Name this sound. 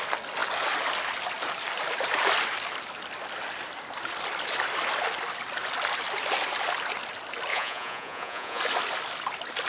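lake waves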